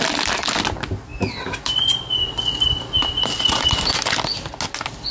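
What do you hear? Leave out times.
Crinkling plastic wrapping of Honees honey menthol cough drops being handled and torn open, in several bursts with quiet pauses between.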